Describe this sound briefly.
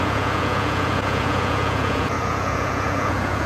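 A tracked forestry carrier's YaMZ-238D V8 diesel engine running steadily at an even speed, with a constant low drone.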